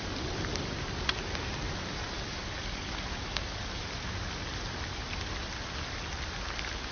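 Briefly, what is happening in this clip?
Steady rain on a tent, with scattered sharp ticks of single drops.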